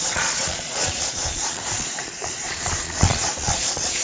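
Whiteboard duster rubbing across a whiteboard as the writing is wiped off: a faint, repeated scrubbing, with a few soft bumps about three seconds in.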